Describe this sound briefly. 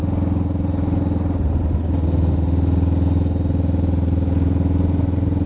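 Honda Rebel 500's parallel-twin engine through a TBR slip-on exhaust, running at a steady cruise on the road.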